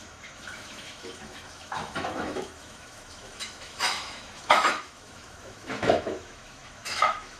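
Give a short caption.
Dishes and cutlery clinking and clattering irregularly as they are washed by hand in a kitchen sink.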